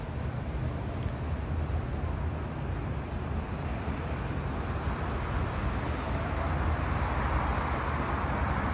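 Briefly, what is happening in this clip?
Road traffic: a steady wash of passing cars.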